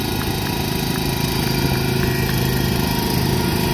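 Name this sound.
garden tractor engine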